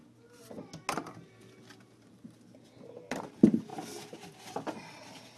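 Handling noises from cardboard egg-carton trays and a plastic bin being moved: scattered clicks and rustles, with one loud knock a little past the middle.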